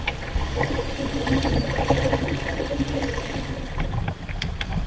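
River water running around a poled canoe, an even wash with a low rumble and a few faint knocks.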